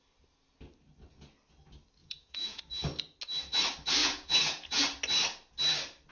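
Cordless drill with a Phillips bit driving a screw through a wooden mounting board into the wall, run in about eight short trigger pulses over three or four seconds, starting about two and a half seconds in, with a faint whine from the motor. Light handling knocks come before it.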